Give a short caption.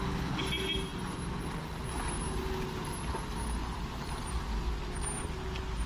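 Heavy diesel lorry engine running steadily under load as the truck crawls slowly around a tight hairpin bend.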